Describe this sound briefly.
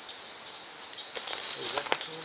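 Steady high-pitched chorus of night insects.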